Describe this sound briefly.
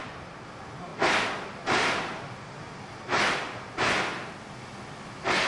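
Steam locomotive exhaust beats, slow and uneven.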